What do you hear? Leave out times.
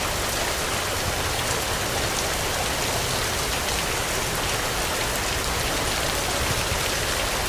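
Steady heavy rain: a dense, even hiss of falling rain with the occasional sharper drop tick.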